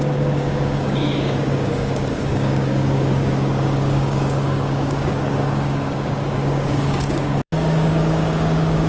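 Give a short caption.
Passenger van's engine and road noise heard inside the cabin while driving: a steady low hum over a rushing haze.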